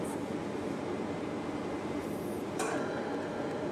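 Steady, even hiss of the lab equipment around an opened epitaxy reactor, with one sharp click a little under three seconds in as the reactor's graphite heater is handled.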